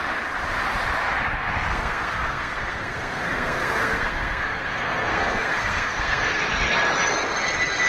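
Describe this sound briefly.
F-16 fighter's single turbofan engine running on the landing approach with gear down.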